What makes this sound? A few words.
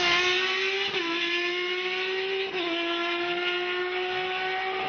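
car engine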